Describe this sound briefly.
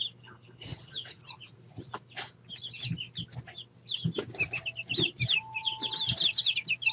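Baby chicks peeping.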